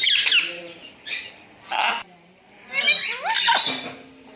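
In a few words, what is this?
parrot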